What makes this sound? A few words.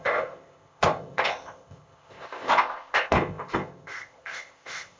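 hammer on anvil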